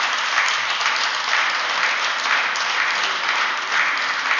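Applause from members of parliament after a speech: many hands clapping in a dense patter, with a loose beat of about two claps a second.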